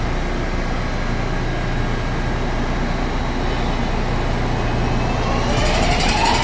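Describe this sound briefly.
Steady low hum of a MARTA subway train standing at the platform.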